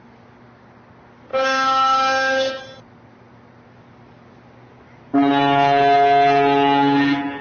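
Truck air horn sounding twice over a steady low hum of traffic: a blast of about a second, then a longer, lower-pitched blast of about two seconds.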